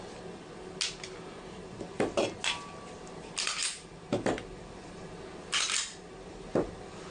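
Handling noise from two polymer striker-fired pistols, a CZ P-10 C and an H&K VP9, as their magazines are dumped out: about a dozen separate sharp clicks and clacks, some in quick pairs.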